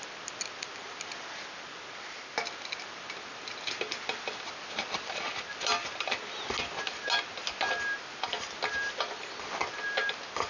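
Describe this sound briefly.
A hand nut driver turning bolts into a 3D printer's metal frame brackets: irregular small metallic clicks and ticks.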